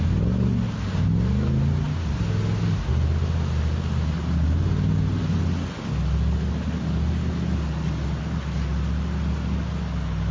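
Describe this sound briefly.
Off-road buggy engine running and revving as the buggy pushes through fast river water.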